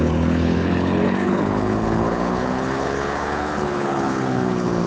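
Yamaha Aerox 155 scooter's single-cylinder engine running through an aftermarket full-system exhaust. It is revved up steadily for about four seconds, then eased back down.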